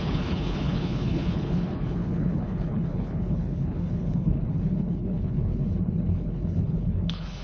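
Steady, loud flight-deck rumble of an Airbus A220-300 climbing out just after takeoff: airflow and its Pratt & Whitney PW1500G geared turbofans. The noise drops abruptly near the end, with a brief knock just after.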